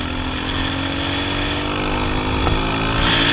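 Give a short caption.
Kawasaki KLX125's single-cylinder four-stroke engine under way, heard from the rider's helmet.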